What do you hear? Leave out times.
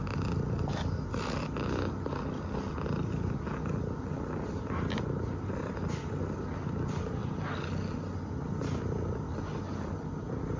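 Long-haired black-and-white tuxedo cat purring steadily while being stroked, recorded close up, with scattered soft rustles and ticks of hand on fur.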